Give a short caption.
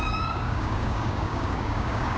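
Steady low rumble of road traffic.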